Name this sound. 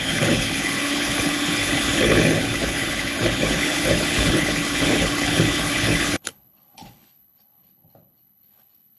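hand mixer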